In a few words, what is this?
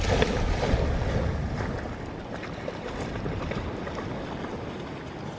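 dog splashing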